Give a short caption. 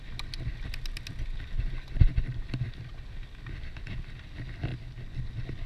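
Mountain bike ridden over a dirt and gravel track: steady tyre crunch and drivetrain noise with the ticking buzz of its Hope Pro 4 rear hub, and sharp rattles and knocks over bumps.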